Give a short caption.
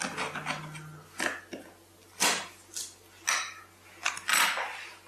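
Scissors snipping at the packing tape on a box.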